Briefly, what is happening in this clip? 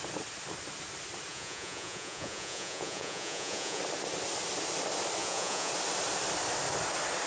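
Heavy surf breaking on a sandy beach.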